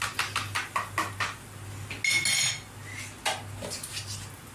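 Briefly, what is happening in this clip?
Metal spoon clinking against dishes.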